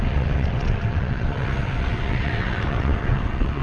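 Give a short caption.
Steady wind rush on a GoPro camera's microphone from a road bicycle ridden at speed, with the rolling noise of the bike on the pavement.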